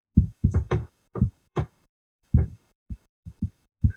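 A series of faint, soft knocks or taps, about eight in four seconds, irregularly spaced.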